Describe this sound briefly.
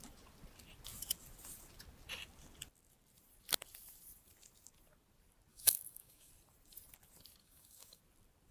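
Smartphone packaging being torn and peeled open by hand, with many sharp clicks and taps of handling.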